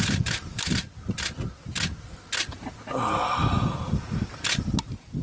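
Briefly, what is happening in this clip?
Onlookers' low voices with a scattered string of sharp clicks, camera shutters firing as the animals are filmed.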